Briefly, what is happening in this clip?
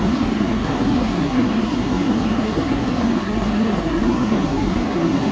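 Wood-burning stove running with a steady whirring hum and a low drone, with a couple of faint ticks.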